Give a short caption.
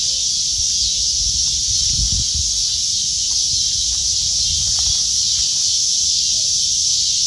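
A steady, high-pitched insect chorus, with the uneven low rustle and thuds of footsteps through leaf litter and the phone being handled.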